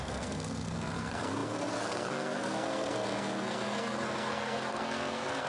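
Two V8 drag-racing gassers, a Willys coupe and a supercharged roadster, launching side by side off the line and accelerating hard down the strip, engine pitch rising as they pull away.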